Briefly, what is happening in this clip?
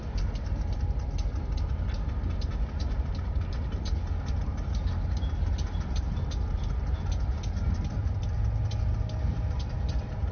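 Diesel-electric freight locomotives running at low speed: a steady, deep engine rumble with many faint sharp clicks over it.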